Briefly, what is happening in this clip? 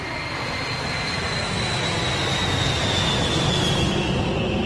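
A B-52 Stratofortress's eight jet engines passing.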